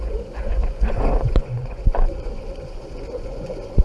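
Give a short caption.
Muffled underwater sound from a freediver's pole-mounted camera: a steady low wash of water.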